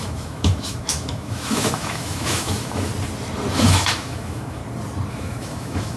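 A cat purring with a rough, pulsing rumble, with a few breathy hisses through it, the loudest about three and a half seconds in. The cat has asthma.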